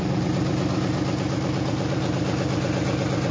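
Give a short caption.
Freshly installed Chevrolet V8 with a four-barrel carburettor, running loud and raw through open headers with no exhaust fitted.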